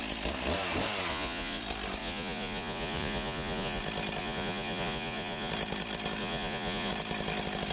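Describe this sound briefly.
Husqvarna 254XP two-stroke chainsaw pull-started, catching at once and settling from high revs down to idle.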